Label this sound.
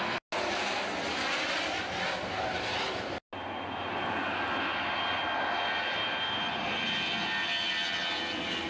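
jet airliner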